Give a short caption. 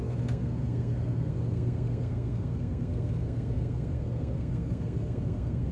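The ATR 72-500's twin Pratt & Whitney Canada PW127 turboprops and six-blade propellers at takeoff power, heard from inside the cabin during the takeoff roll.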